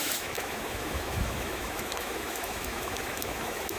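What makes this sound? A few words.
stream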